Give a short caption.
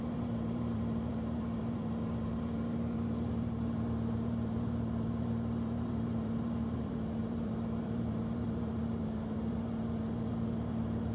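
A Cirrus single-engine propeller plane's piston engine and propeller droning steadily at approach power on final for landing, heard from inside the cabin.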